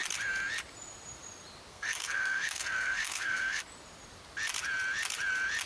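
Camera shutter firing in three bursts of repeated shots, about two seconds apart.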